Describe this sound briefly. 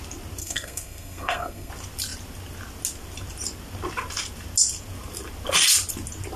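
A person chewing raw vegetables.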